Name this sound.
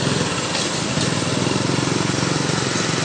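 engine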